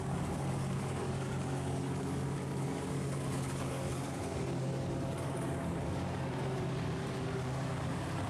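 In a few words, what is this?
race car engine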